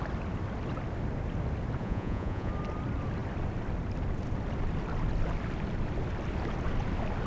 Soundscapes > Nature
life on the shoreline of the bay 2 - 12.25
An estuary soundscape. There is one loud bird close to the mic in the middle of the recording.
beach, birds, estuary, field-recording